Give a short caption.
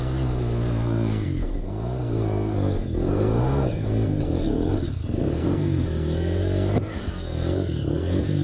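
Dirt bike engine revving up and down over and over as the bike is worked up a steep, rocky trail, with a few knocks as it strikes rock.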